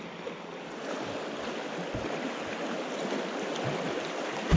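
River water rushing and lapping around a drift boat as it floats, a steady rushing that swells slightly after about a second. A loud low thump comes about four and a half seconds in.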